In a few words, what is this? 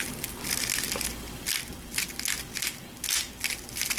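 Rubik's cube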